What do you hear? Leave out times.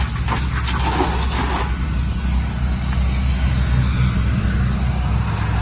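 A pressure-washer engine runs with a steady hum while the wand's water spray hisses.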